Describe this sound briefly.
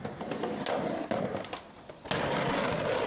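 Skateboard being ridden and tricked on concrete: about five sharp clacks of the board and wheels hitting the ground.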